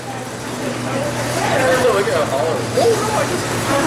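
Indistinct talking over a steady low hum.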